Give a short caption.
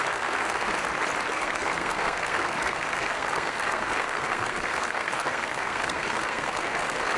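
Large crowd applauding, a long, steady ovation with no let-up.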